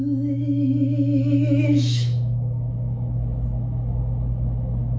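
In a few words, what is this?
voice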